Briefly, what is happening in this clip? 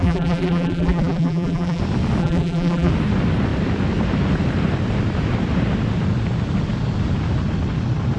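Steady wind rush buffeting the microphone of a 360 camera on a motorcycle riding at road speed, with the bike's running noise underneath.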